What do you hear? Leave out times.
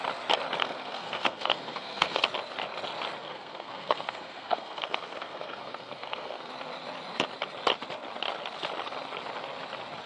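Plarail battery-powered toy train running on plastic track: the motor and gearbox run steadily while the plastic wheels rattle and click over the track joints, with sharper clicks here and there.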